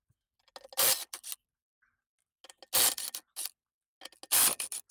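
Hand tools working at a car's rear wheel: three loud bursts of sharp metallic clicks and clanks, about a second and a half apart.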